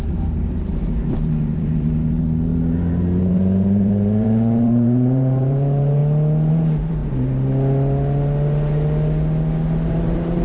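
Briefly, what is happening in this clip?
Nissan Juke's turbocharged four-cylinder engine at full throttle on track, climbing in pitch through the gears.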